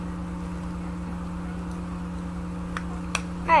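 A steady low electrical hum with no change in pitch, a couple of faint clicks about three seconds in, and a girl starting to speak near the end.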